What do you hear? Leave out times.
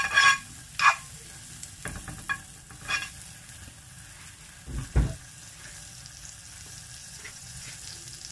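Butter melting and sizzling in a hot nonstick frying pan at medium heat, a steady low hiss.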